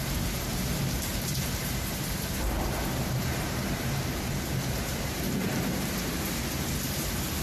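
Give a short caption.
Steady rain falling.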